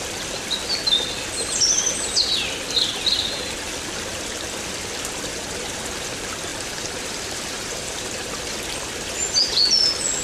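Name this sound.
bird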